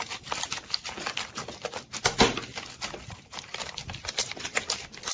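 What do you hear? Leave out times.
Hands stretching, poking and pressing slime, with rapid, irregular small clicks and pops.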